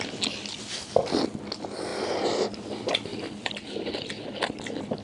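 People biting into and chewing mouthfuls of a homemade burger, with many short wet mouth clicks and smacks.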